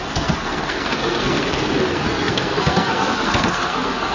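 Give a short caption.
Miniature live-steam locomotive letting off steam.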